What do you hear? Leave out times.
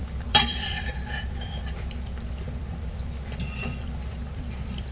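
Metal cutlery clinking against a dish.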